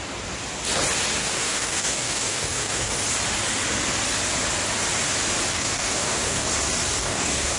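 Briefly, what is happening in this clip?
Self-serve car wash high-pressure spray wand blasting water onto a car.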